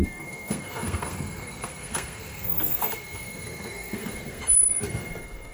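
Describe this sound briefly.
Fully automatic N95 cup mask machine running.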